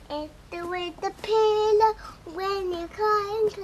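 A young child singing to himself unaccompanied, in several short phrases of held, wavering notes.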